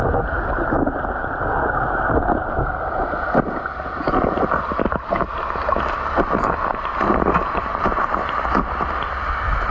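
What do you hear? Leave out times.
A waterfall's plunge heard through a camera held underwater in its pool: a loud, steady, muffled rumble with the treble cut away, and scattered clicks and knocks throughout.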